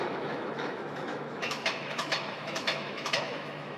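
Assembly-hall noise with a steady low hum, joined from a little under halfway through by a quick series of sharp metallic clicks and knocks as metal parts and lifting fittings are handled.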